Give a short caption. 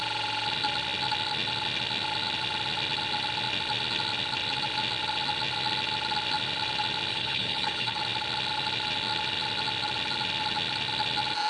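Conner CFS425A 425 MB IDE hard drive seeking rapidly under a benchmark: a dense, loud buzz of head-actuator seeks over the spindle's steady whine.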